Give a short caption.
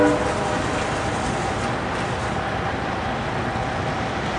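Amtrak passenger train horn sounding a chord.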